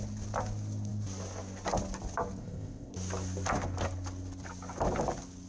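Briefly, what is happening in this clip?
Cut poles being tossed onto a log pile.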